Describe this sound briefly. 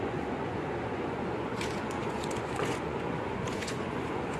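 Plastic snack wrappers crinkling and packets tapping against a perforated plastic basket as they are packed in by hand.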